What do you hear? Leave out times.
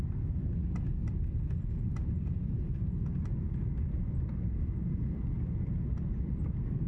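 Cabin noise of an Airbus A330 moving along the ground: a loud, steady low rumble from its Rolls-Royce Trent 700 engines and rolling wheels, heard through the fuselage, with a few faint clicks.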